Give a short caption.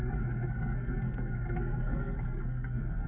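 Can-Am Maverick Trail 800 side-by-side's Rotax V-twin engine running steadily under way on a trail.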